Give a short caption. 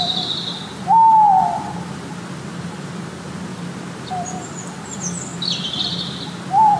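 An owl hooting.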